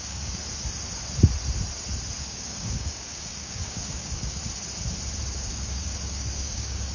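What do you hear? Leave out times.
Steady high-pitched insect chorus.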